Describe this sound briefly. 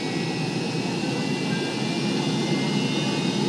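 The two tail-mounted Pratt & Whitney JT8D turbofans of a McDonnell Douglas MD-88, heard from inside the rear cabin, spooling up to takeoff power as the jet accelerates down the runway.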